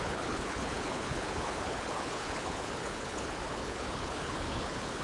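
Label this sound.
ocean surf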